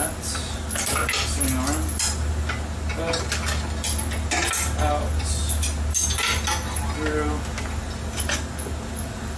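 Scattered light metallic clicks and rattles as a hydraulic brake line and its fittings are handled and worked along a steel bike frame, loudest around five and six and a half seconds in, over a steady low hum.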